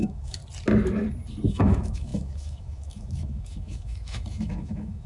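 Handling noise from needle-nose pliers, a small plastic rocker switch and gloved hands working a wire: scattered small clicks and rubbing, with two sharp knocks about a second apart near the start.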